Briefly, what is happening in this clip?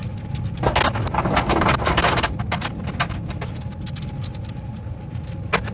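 Metal clinking, knocking and scraping from hand work on steel electrical panel boxes, as knockouts are opened and cable connectors and the service cable are fitted. Sharp clicks come at irregular intervals over a low handling rumble.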